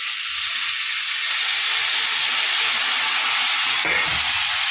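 Chopped carrot and small onions sizzling in hot coconut oil in a wok, a steady frying hiss. A single light knock about four seconds in.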